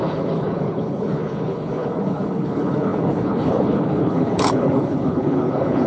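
Boeing 787-8's Rolls-Royce Trent 1000 turbofans on landing approach: a steady jet rumble that grows louder as the airliner nears. A single camera shutter click about four and a half seconds in.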